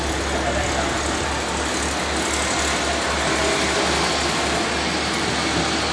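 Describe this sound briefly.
Ise Railway diesel railcar train moving through the station.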